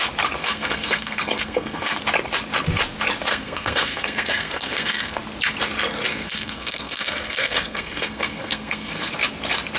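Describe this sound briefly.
Close-up mouth sounds of a person chewing food, with many small wet clicks and smacks.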